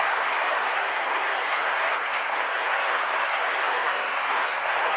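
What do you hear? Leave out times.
Steady rushing of flowing stream water, an even hiss that holds without a break.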